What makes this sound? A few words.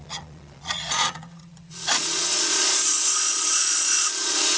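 power saw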